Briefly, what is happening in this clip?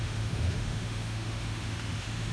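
Cars and a van on a slushy, snow-covered street: a steady low engine hum under a constant hiss of tyres and slush.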